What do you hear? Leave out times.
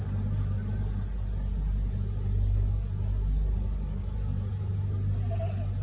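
Insects trilling steadily at a high pitch.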